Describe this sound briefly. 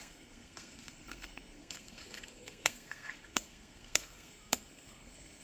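Sharp chopping knocks from a knife up in a coconut palm, cutting tender coconuts: about ten strokes at uneven intervals.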